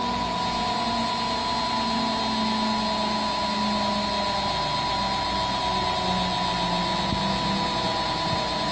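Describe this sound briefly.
CNC engraving machine's spindle motor running steadily with a high whine, its cutter engraving a wooden board, under a lower tone that shifts in pitch.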